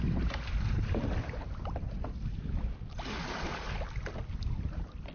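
Wind buffeting the camera microphone, with a low rumble and the slap of choppy sea against a kayak hull, and a few small knocks from the paddle and gear. A wave washes by with a hiss about two and a half seconds in, lasting about a second.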